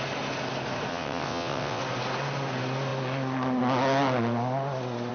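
Rally-raid car engine running hard at high revs, with a steady drone that swells loudest about three and a half seconds in as the car passes close by.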